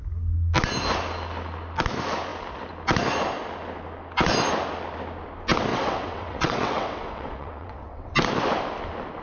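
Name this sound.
pistol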